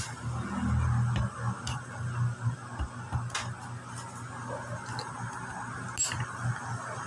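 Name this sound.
leaves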